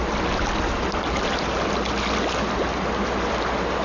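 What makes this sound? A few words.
ship bow wave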